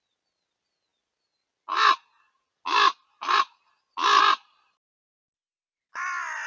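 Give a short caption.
Common ravens calling as they harass a roosting eagle owl.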